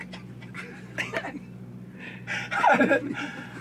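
A man's brief stifled laugh and breathing, loudest about three quarters of the way through, over a low steady hum and a few faint clicks.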